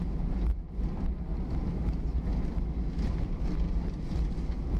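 Steady low rumble of cabin noise inside an Airbus A320 rolling on the ground after landing: engine and wheel noise heard through the fuselage. The level dips briefly just under a second in.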